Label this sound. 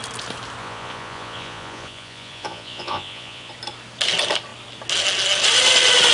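cordless drill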